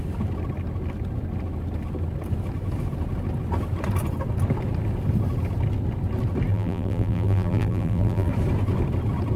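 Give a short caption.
Busy city street ambience: a steady low rumble of traffic with people talking in the background.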